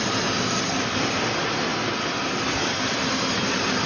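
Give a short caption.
Log band sawmill running.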